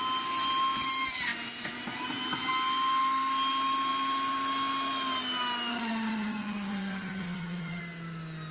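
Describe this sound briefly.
Electric juice extractor motor running with a high whine while pineapple pieces are pushed down its feed chute.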